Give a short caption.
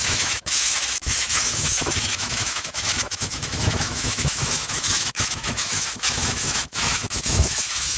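Sanding surface rust off a metal TRD Pro truck exhaust toward bare metal: a steady scratchy hiss with brief breaks between strokes.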